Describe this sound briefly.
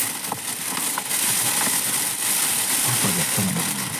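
Car engine and road noise inside the cabin as the car drives: after a few clicks and a knock.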